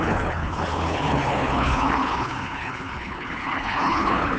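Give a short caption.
Street traffic: cars passing one after another, their tyre and engine noise swelling and fading, with a low engine hum underneath.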